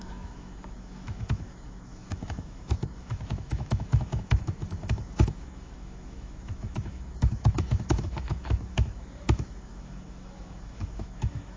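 Typing on a computer keyboard: rapid keystroke clicks in bursts, with short pauses between them.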